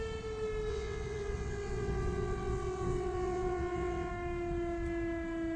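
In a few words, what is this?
siren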